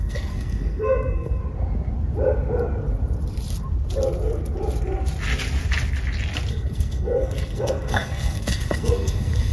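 Short animal calls, repeated about every second or so, over a steady low rumble.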